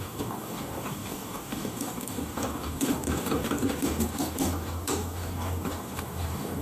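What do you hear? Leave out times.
A person chewing food quietly, with light clicks of chopsticks against a rice bowl.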